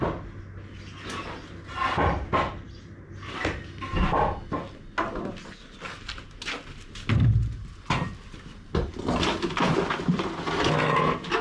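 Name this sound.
knocking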